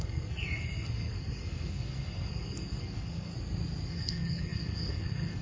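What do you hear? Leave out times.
Forest ambience: insects keep up a steady high trill over a low, even background noise.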